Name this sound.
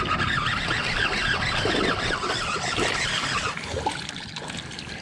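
splashing water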